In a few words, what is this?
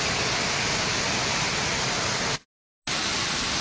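floodwater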